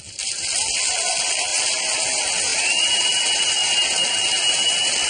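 Electric hairdresser's hood dryer running: a steady rushing of air with a thin high whine that sets in about halfway through.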